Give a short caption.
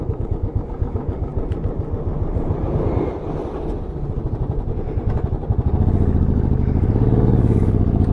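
Motorcycle engine running under way with heavy wind rush on the camera microphone.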